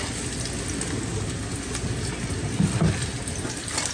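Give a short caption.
A utensil stirring food in a cooking pot.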